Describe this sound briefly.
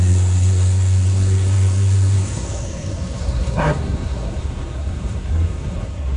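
Iveco S-Way race truck's diesel engine heard from inside the cab, pulling hard with a strong low drone.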